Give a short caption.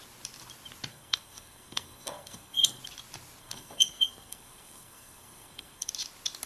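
Hex key (Allen wrench) working the small steel rib screw on a Browning Buck Mark pistol's barrel.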